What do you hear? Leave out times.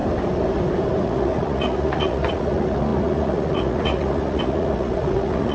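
Steady drone of running engine-room machinery.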